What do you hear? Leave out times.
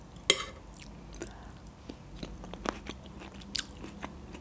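Close-miked eating sounds: chewing crunchy Greek salad, with crisp crunches, wet mouth clicks and smacks scattered irregularly, a few much louder than the rest.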